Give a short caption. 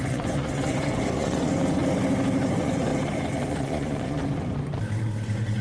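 Chevrolet Chevelle SS 396's V8 exhaust running, rising and falling in pitch as the car pulls away and drives off.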